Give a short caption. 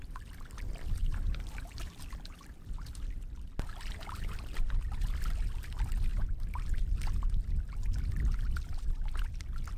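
Water splashing and trickling in a shallow muddy pool as stranded fish flap in it: many small, irregular splashes over a steady low rumble.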